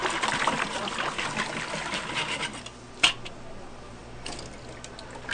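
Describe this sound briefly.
Hot oil in a deep fryer bubbling and crackling as chicken fries.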